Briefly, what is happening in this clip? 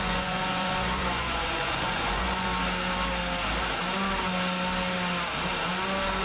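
Band sawmill running as a large meranti log is fed through the blade.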